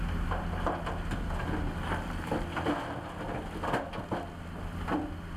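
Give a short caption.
Heavy diesel engine of a dump truck running while big rocks scrape, knock and clatter as they tip out of the raised bed.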